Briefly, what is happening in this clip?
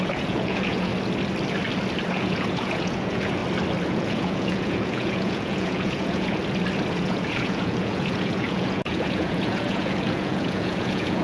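Water running down a tiled stepped cascade fountain, a steady trickling with a low hum underneath.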